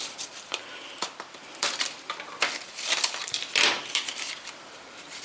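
Salal stems and leaves being handled, stripped and trimmed by hand: soft leafy rustling broken by a few sharp clicks, the loudest about three and a half seconds in.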